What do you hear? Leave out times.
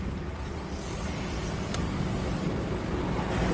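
Motor vehicles passing on a two-lane road.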